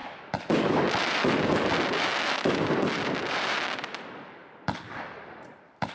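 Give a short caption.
Skycrafter Heist consumer firework cakes firing.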